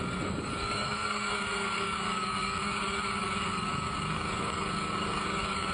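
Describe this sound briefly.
Quadcopter's electric motors and propellers whining steadily, heard close up from the frame, the pitch wavering up and down with throttle.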